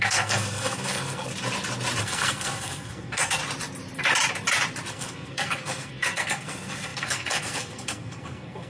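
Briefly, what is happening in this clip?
Metal sectional garage door being worked on and moved by hand: scattered clanks and clicks, with two longer rattling runs as the door shifts in its tracks.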